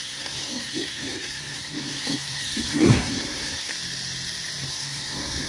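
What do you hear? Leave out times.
Stuffed hamburger patty sizzling on a George Foreman electric contact grill: a steady frying hiss over a low hum.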